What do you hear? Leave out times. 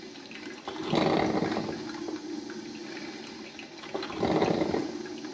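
DeLonghi drip filter coffee maker brewing.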